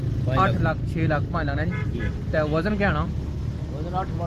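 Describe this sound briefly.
Men's voices talking in short phrases over a steady low rumble.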